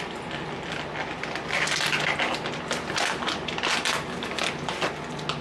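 Crinkling and crackling of a small plastic snack wrapper being handled and opened by hand, in a rapid run of crackles that is busiest in the middle seconds.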